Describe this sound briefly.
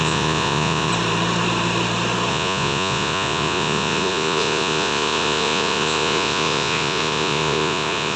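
Kubota M6040SU tractor's four-cylinder diesel engine running steadily under load while pulling a rotavator through deep mud, its note shifting slightly a few times.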